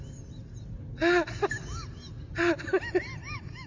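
A woman laughing in two bursts, about a second in and again near three seconds, each a breathy outburst followed by short rising-and-falling 'ha' syllables, over a low steady hum.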